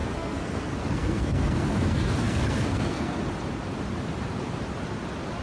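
Ocean surf washing against rocks and concrete breakwater blocks, a steady rushing that swells louder for a couple of seconds about a second in.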